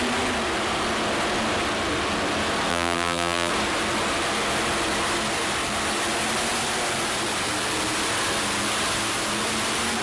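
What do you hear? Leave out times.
Supercharged V8 of a modified pulling tractor being revved in short blips, its pitch rising and falling.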